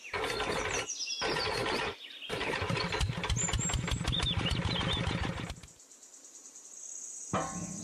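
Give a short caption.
Small plastic model parts being handled and fitted together.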